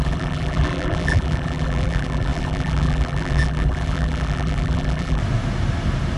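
Steady low rumble of an SUV idling, heard inside the cabin. About one and three seconds in come two faint short beeps from the touchscreen radio as FM stations are stepped.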